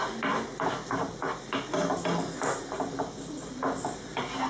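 Wooden spatula stirring onions in a nonstick frying pan, knocking and scraping against the pan about two or three times a second, over a low sizzle of onions softening in butter and olive oil.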